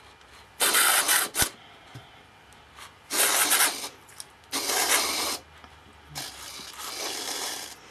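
Embroidery thread drawn through a needle hole in a cardstock sheet while the card is handled: a series of short rasping rubs, four quick ones and a softer, longer one near the end, with a single small click between the second and third.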